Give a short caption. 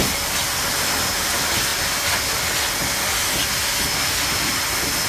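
Dog-grooming blower dryer blowing air through its hose into a German Shepherd's thick coat: a steady rushing hiss with a thin, unchanging high whine.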